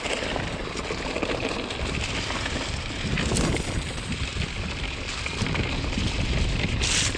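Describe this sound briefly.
Wind buffeting the microphone of a mountain bike's handlebar camera, mixed with the rumble of knobby tyres rolling over a dirt singletrack and the rattle of the bike.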